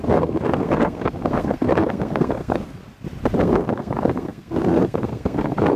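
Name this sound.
wind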